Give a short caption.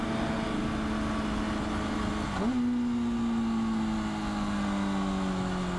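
Kawasaki ZX6R's 600cc inline-four engine running steadily under way at fairly high revs, heard from the rider's position.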